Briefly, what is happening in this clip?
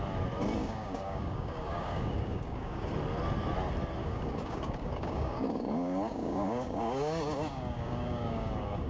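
Yamaha YZ125 two-stroke single-cylinder engine revving hard under race riding, its pitch climbing and dropping again and again with throttle and shifts.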